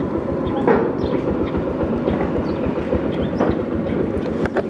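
Steady rumble of a moving vehicle, with scattered rattles and clicks.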